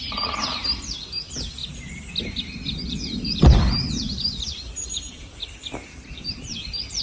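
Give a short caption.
Small forest birds chirping and singing in many short high calls, over a faint background noise.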